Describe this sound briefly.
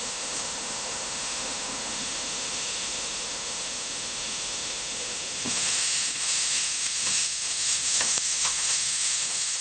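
Sliced Japanese leek (negi) and onion sizzling in a frying pan while being stir-fried with chopsticks.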